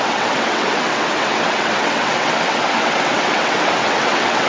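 Shallow rocky stream flowing steadily over stones and boulders in small rapids, an even rushing hiss.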